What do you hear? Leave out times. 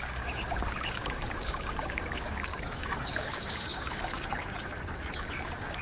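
Songs of small songbirds.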